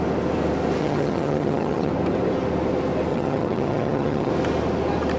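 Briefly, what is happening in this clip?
Cruise ship under way at speed: its engines make a steady drone, and water rushes along the hull. Wind buffets the microphone.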